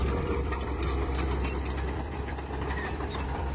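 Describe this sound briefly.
Diesel engine of heavy earthmoving machinery running steadily.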